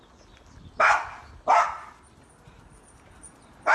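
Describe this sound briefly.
Dog barking.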